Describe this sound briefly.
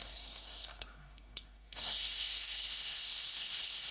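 Makita cordless screwdriver's small brushed DC motor, out of its housing and wired to the trigger switch, running at full speed with a high whine and brush hiss. It is a test run on freshly repaired carbon brushes.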